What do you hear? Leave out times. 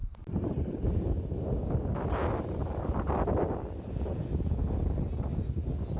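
Sea surf surging and crashing through a rock arch on a rocky shore.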